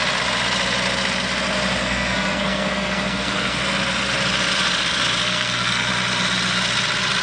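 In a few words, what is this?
tractor engine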